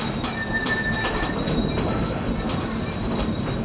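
Narrow-gauge passenger train cars rolling over the rails, with the wheels squealing briefly on a curve about a second in and scattered rail clicks over a steady rumble.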